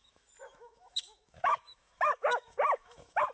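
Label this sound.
dog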